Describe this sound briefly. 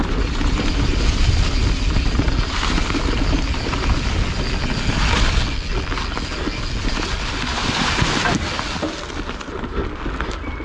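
Canyon Strive enduro mountain bike riding fast down a forest trail: knobby tyres rolling over dirt, roots and dry leaves, and the bike rattling over bumps. The rushing noise swells and fades several times as speed rises and falls.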